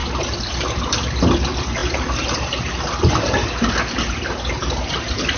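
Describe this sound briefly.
Rainwater running out of a house downspout onto wet pavement, a steady trickle with scattered light drips and splashes.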